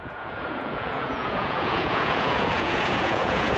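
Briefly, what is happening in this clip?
Six Blue Angels F/A-18 Hornet jets passing overhead in formation.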